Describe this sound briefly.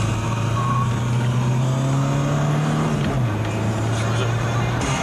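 VW Jetta's engine heard from inside the cabin under acceleration, its note rising steadily.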